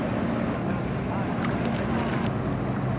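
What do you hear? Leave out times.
Twin Yamaha 150 outboard motors on a Grady-White center console running at low speed as the boat passes, a steady low hum over a haze of wind and water noise.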